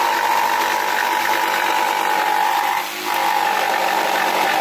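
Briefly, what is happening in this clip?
Mafell P1cc jigsaw running steadily as it cuts a curve through 45 mm H3 treated pine.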